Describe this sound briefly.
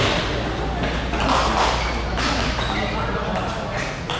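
A table tennis ball clicking sharply.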